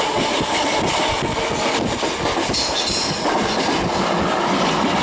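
Hankyu electric commuter train running past at close range, its wheels clattering over the rail joints, with a brief high-pitched squeal near the middle.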